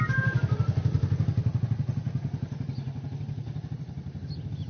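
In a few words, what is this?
motorcycle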